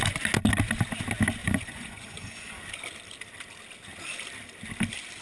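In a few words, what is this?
footsteps and water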